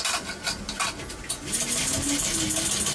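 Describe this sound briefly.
Ratcheting hoist clicking rapidly as it lifts an engine onto a hanging scale.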